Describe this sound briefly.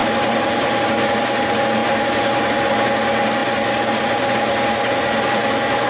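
Metal lathe running steadily while a parting tool cuts off a disc from aluminium bar. A steady motor hum.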